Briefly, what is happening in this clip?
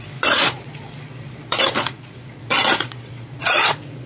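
Steel trowel scraping across a concrete slab as dry cement, sand and gravel are mixed by hand.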